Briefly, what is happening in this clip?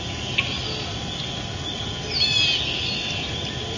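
A continuous wetland chorus of many short, high-pitched calls and chirps.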